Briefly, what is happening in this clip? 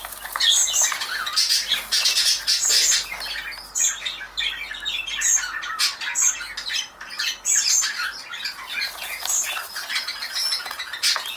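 Young budgerigar chicks giving rapid, repeated raspy begging calls and squawks while being hand-fed.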